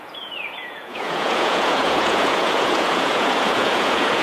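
A couple of short, falling whistled bird calls, then about a second in the steady, even rush of flowing creek water sets in and holds.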